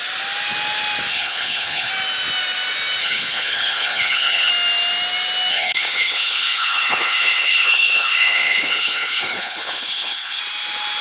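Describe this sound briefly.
DCA electric plunge router running at speed and cutting a circular recess into a pine disc: a steady high-pitched motor whine over a rushing hiss.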